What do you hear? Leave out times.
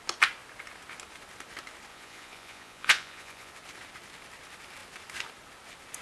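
Playing cards being handled in the hand.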